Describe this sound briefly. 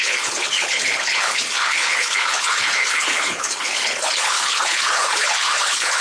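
Tap water running into a stainless-steel kitchen sink as vegetables are rinsed, with a couple of knocks as vegetables are set into a metal mesh colander.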